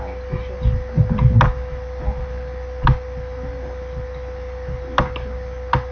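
Computer mouse clicking a few times at irregular intervals, about five clicks, with soft low thuds, over a steady electrical hum.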